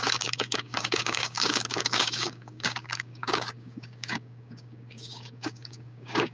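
Crinkling and tearing of a plastic trading-card wrapper for about two and a half seconds, then scattered light crackles and clicks as cards and wrappers are handled.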